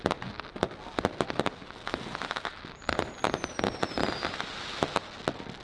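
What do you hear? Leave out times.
Fireworks display: a dense, unbroken run of bangs and crackles from bursting shells.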